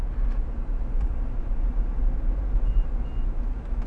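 Steady low rumble of road and engine noise inside the cabin of a moving Honda S660, whose small turbocharged three-cylinder engine sits behind the seats. Two short, faint high beeps come about three seconds in.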